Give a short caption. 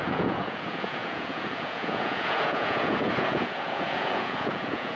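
Jet engine noise from an American Airlines Boeing 787 passing on final approach with its landing gear down. The sound swells and fades unevenly.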